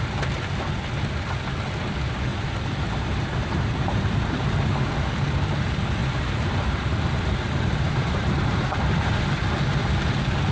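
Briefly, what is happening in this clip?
Heavy rain on the roof and windshield of a moving 4x4, heard from inside the cabin. It makes a steady hiss over the low drone of the engine and tyres.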